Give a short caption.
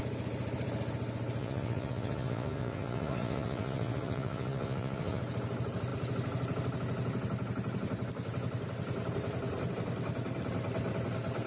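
Boat engine running steadily at an even speed.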